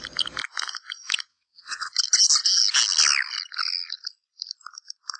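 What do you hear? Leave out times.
Swiftlets chirping and twittering: rapid, high, rattling trills mixed with short chirps that drop in pitch.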